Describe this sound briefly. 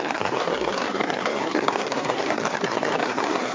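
Steady rush of wind and road noise from a car driving at speed.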